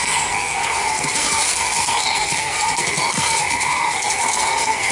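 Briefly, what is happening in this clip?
A pack of African wild dogs moving through dry grass: faint scattered footfalls and rustling, with faint high calls from the dogs over a steady background drone.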